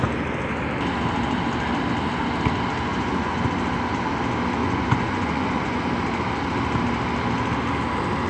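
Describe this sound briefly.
Steady mechanical hum with a faint steady tone in it, broken by a few short, faint knocks.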